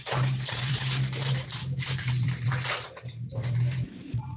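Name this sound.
card packs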